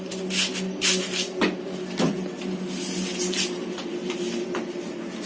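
Rustling and handling noises from paper being moved, in short irregular bursts over a steady low hum.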